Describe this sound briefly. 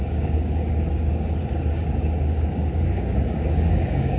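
Car driving in slow city traffic: a steady low rumble of engine and road noise.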